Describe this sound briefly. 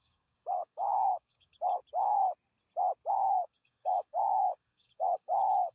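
Spotted dove cooing.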